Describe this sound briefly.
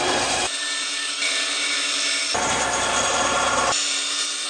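Benchtop band saw running and cutting through a small wooden board.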